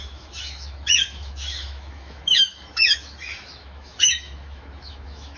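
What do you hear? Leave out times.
A flock of Alexandrine parakeets squawking: loud, harsh screeches, singly and in quick runs, repeated all the way through.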